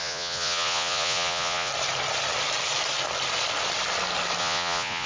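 Whole mojarras frying in hot oil: a steady, loud sizzle that swells about half a second in as two more fish go into the pan.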